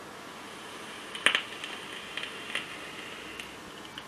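E-liquid crackling and popping on the hot coil of a dripping atomizer on a mechanical mod during a drag. A faint hiss carries a scatter of sharp pops, the loudest about one and a half seconds in.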